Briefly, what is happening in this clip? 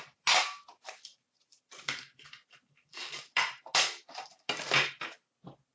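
A cardboard hockey card box and its foil packs handled on a glass countertop: a string of sharp taps, knocks and scuffs as the box is opened and the packs are pulled out and set down on the glass.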